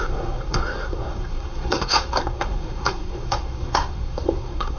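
Close-up eating sounds: sharp wet mouth clicks and smacks while chewing a handful of boiled fish and rice, about half a dozen clustered in the second half.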